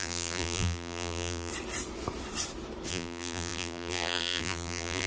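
Pokémon trading cards handled and sorted through by hand: faint scattered flicks and rustles as the cards slide past one another, a little louder just after four seconds in.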